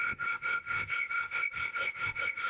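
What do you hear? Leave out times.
Hacksaw cutting into metal stock held in a bench vice.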